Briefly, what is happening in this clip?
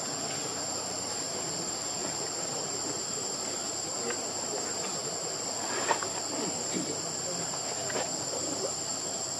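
Steady high-pitched chorus of insects droning without a break.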